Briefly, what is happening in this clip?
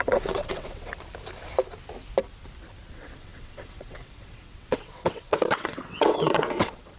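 Dry coconut (copra) being chopped and cracked: sharp, irregular knocks and cracks in quick succession.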